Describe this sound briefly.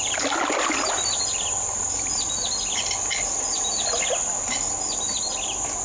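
Shallow river water splashing and sloshing as hands reach into it and feet wade through it, in a handful of separate splashes.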